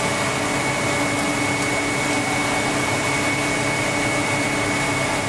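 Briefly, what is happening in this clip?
Rail-mounted rotary snow-thrower car running: a steady engine and blower drone with a high whine, interrupted by two abrupt breaks.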